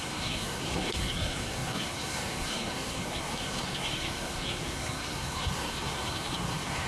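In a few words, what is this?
rooster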